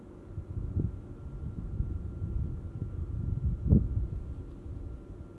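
Wind buffeting the microphone: a low, irregular rumble that swells about half a second in, surges twice, and dies away near the end.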